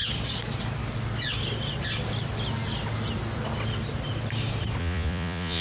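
Birds chirping, short high calls scattered irregularly, over a steady low hum, with a high hiss that comes and goes.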